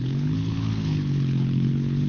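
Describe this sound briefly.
A small ATV (four-wheeler) engine running under load, its pitch rising and falling over and over as it is driven around the poles pulling an arena drag.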